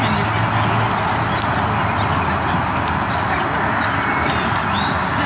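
Horse walking on arena sand: soft, faint hoofbeats and tack sounds over a steady background hiss.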